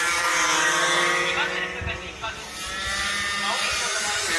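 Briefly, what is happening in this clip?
Racing motorcycle engines revving hard as several bikes come through the corner one after another.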